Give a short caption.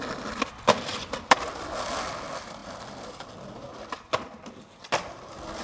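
Skateboard wheels rolling on rough asphalt, broken by several sharp clacks of the board popping, landing and hitting the ground as tricks are tried.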